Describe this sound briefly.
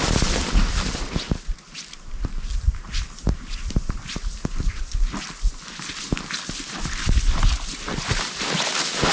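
Footsteps of a hiker walking through long grass and over stones, a run of irregular rustles and knocks.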